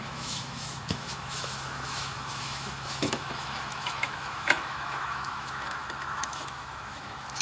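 A few sharp clicks and small knocks from a plastic wiring connector being handled and clipped onto a metal bracket, over a steady low hum.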